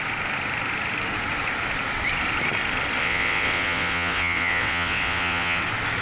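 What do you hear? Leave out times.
A steady, high chorus of insects such as crickets or cicadas.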